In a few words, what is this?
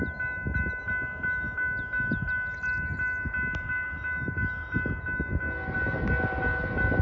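crossing bell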